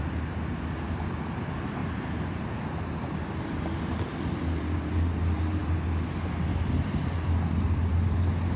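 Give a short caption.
Distant jet rumble of an Airbus A320-214's two CFM56-5B turbofans passing overhead.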